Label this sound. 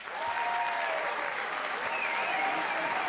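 audience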